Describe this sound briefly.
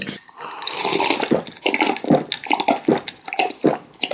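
Close-up eating sounds of spicy kimchi stew: many sharp lip smacks, slurps and chewing noises, with a wooden spoon knocking against a bowl.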